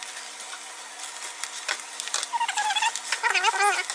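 Greens sizzling and crackling in butter and olive oil in a stainless pot. Twice in the second half a loud, wavering high-pitched whine rises over the crackle.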